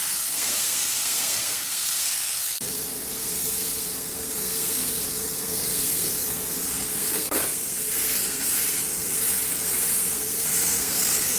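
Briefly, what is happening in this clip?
Angle grinder with a sanding disc sanding a wooden tabletop, a steady harsh hiss.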